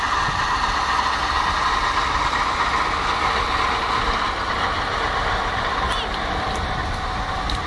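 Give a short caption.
Road traffic on a wet road: cars and a bus driving past with steady tyre and engine noise.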